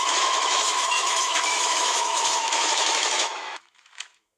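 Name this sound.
gunfire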